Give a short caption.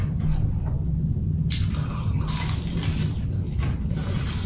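Crispy fried chicken being bitten into and chewed close to the microphone.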